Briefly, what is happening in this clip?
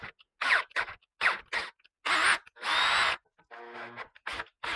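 Power drill driving a tap to cut threads in the bolt holes of a metal flange, the motor running in many short bursts that start and stop over and over.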